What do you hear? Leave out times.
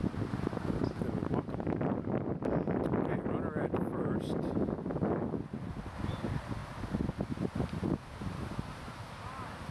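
People talking in the background, with wind rumbling on the microphone.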